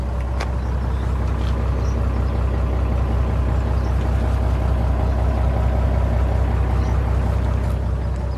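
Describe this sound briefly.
Hino bus's diesel engine idling with a steady low drone, growing louder and softer as the microphone moves along the body.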